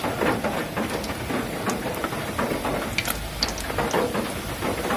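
Sliced bananas deep-frying in hot oil in a wok: a steady sizzle full of small crackling pops.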